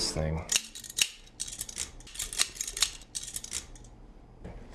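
Metal vaginal speculum being worked open and shut: a quick run of sharp metallic clicks and clacks that stops about three and a half seconds in.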